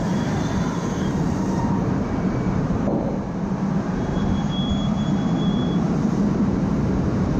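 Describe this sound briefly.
Steam-powered sawmill machinery running: a steady, loud rumbling din with short high squeals several times.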